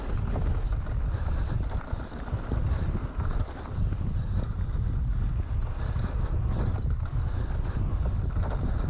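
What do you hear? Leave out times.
Wind buffeting the microphone of a bike-mounted or helmet camera as a mountain bike descends a dirt singletrack at speed, with steady tyre noise on the dirt and scattered knocks and rattles from the bike over bumps and roots.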